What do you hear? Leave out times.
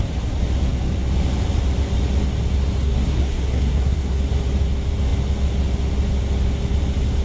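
Loud, steady drone of a light propeller aircraft's engine and propeller, heard inside the cockpit in flight.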